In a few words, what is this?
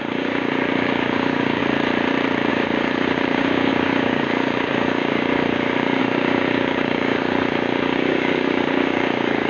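model airplane engine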